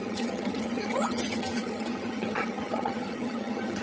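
Plastic wrapping crinkling and rustling as items are handled in a box, with a few sharp clicks about two and a half seconds in.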